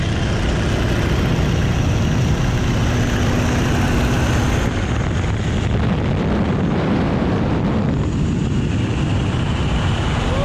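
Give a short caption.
Boeing Stearman biplane's radial engine and propeller running steadily in cruise flight, heard loud from the open cockpit with wind rushing past.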